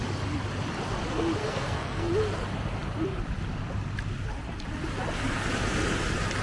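Small waves washing in shallow water at the shoreline, with wind buffeting the microphone; the wash brightens near the end.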